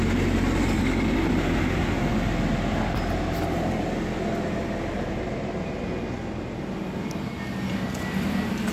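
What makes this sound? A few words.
engine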